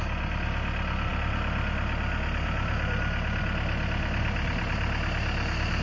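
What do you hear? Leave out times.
Caterpillar M313D wheeled excavator's diesel engine running steadily while the boom and bucket are worked and the machine swings.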